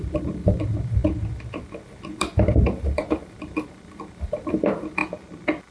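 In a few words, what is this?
screwdriver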